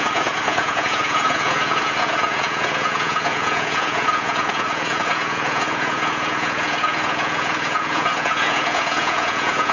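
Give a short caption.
Areca nut cracking machine running steadily, driven by an 8 hp single-cylinder diesel engine, with the nuts rattling through the cracker and dropping from the chute into a plastic basket.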